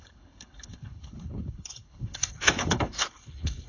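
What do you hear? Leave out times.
Irregular metallic clicks, clinks and knocks of hand tools and engine parts as the water pump pulley is taken off.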